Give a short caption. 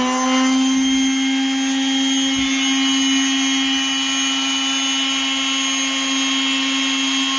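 Makita electric sheet sander running with a steady hum while sanding a pine tabletop's rounded corner and edge.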